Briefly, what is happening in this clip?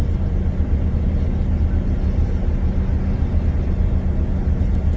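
Car engine idling, heard inside the cabin as a steady low hum and rumble.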